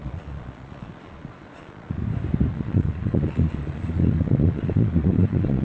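Low, fluctuating rumble of moving air buffeting a clip-on microphone, growing louder about two seconds in.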